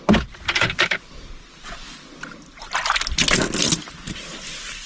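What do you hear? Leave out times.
A plastic bucket of water is knocked and set down into an inflatable boat, with a few sharp thuds.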